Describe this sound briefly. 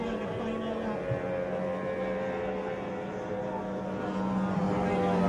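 Outboard engines of tunnel-hull race boats running flat out, a steady high engine drone drifting slightly in pitch.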